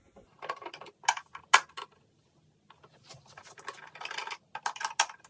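Screws being backed out of the plastic base of a Philips Fidelio E5 surround speaker: faint, scattered clicks and scrapes of the screwdriver and handling. There are two sharper clicks about one and a half seconds in, and a denser run of scraping in the second half.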